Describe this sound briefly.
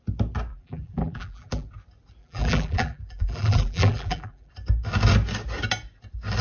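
Chef's knife peeling and cutting onion and ginger on a plastic cutting board: runs of quick, irregular knocks of the blade on the board.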